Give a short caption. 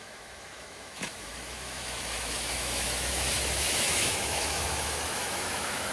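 Cars driving through a flooded ford in turn, their engines running and their tyres throwing up a hiss of spray, over water flowing across the road.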